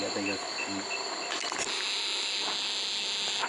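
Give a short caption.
Rainforest insects chirping and buzzing in a steady high chorus.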